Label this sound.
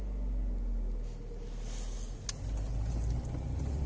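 car engine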